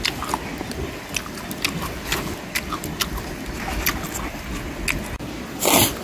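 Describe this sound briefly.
Close-up eating sounds: a mouth chewing food.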